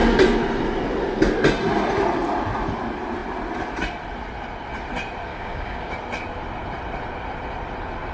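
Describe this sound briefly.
ER2K electric multiple unit moving past the platform. Its motors hum steadily and its wheels click over the rail joints.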